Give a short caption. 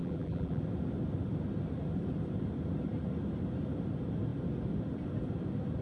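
Steady cabin noise of an Airbus A319 in flight: an even, low rush of jet engines and airflow heard from inside the passenger cabin.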